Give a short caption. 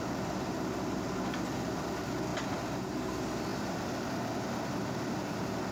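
JCB 3DX backhoe loader's diesel engine running steadily while its rear backhoe arm digs the bank.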